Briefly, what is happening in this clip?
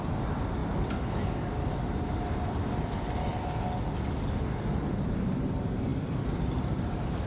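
Murmur of a large outdoor crowd with faint scattered voices, over a steady low rumbling noise and a few light clicks.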